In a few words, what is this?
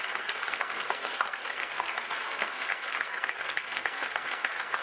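audience applause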